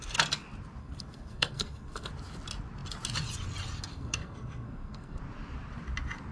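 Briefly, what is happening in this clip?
Scattered light clicks and taps of plastic parts being handled at a snow blower's oil filler, as the dipstick is taken out to check the level after refilling with oil. Most of the clicks fall in the first two-thirds, over a low steady hum.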